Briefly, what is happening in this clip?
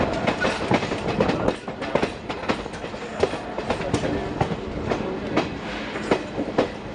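Wheels of a moving passenger train clattering over rail joints and points: an irregular run of sharp clicks and knocks over the steady running noise of the coach.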